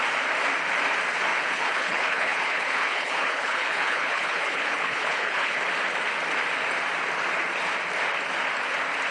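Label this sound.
applause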